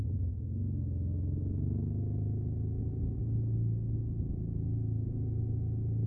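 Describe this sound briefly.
Honda Africa Twin XRV750's V-twin engine running at road speed, its pitch rising and falling with the throttle.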